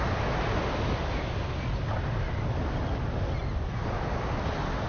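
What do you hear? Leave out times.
Ocean waves breaking and washing up a sandy beach.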